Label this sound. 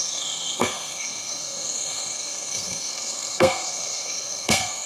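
machete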